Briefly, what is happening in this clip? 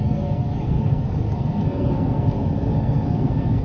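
Kawasaki Heavy Industries C151 metro train heard from inside the carriage while running at restricted speed: steady wheel-on-rail rumble with the flat, level tones of its GTO-VVVF traction motors held over it.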